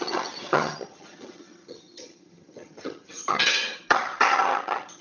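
Metal hand tools clattering and clinking as they are handled and set down on a workbench. The sound comes in separate bursts: one at the start, a single knock about half a second in, and a cluster of clinks about three and a half to four and a half seconds in.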